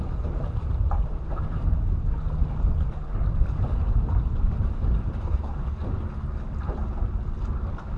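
Wind buffeting the microphone in a steady low rumble, with choppy lake water lapping at a jon boat's hull.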